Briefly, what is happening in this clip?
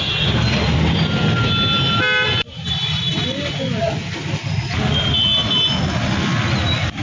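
Jammed street traffic of cars, motorcycles and auto-rickshaws: a steady engine rumble with several short horn toots.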